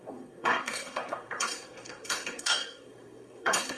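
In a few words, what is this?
wrench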